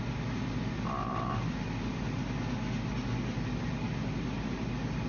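Steady low hum of room noise, with a short, half-second tone about half a second in.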